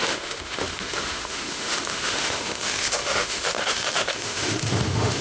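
Bubble wrap crinkling and crackling in irregular bursts as a bubble-wrapped glass lamp globe is lowered and pressed down into a cardboard shipping box.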